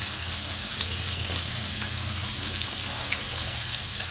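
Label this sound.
sizzling meat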